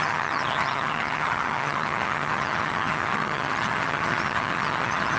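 Steady outdoor background hiss with faint, scattered high chirps of distant small birds.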